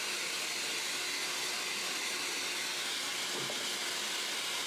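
Handheld hair dryer blowing steadily and loudly close by, blow-drying wet hair.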